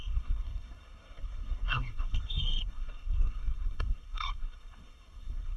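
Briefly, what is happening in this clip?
A flock of gulls calling while feeding on discarded fish guts.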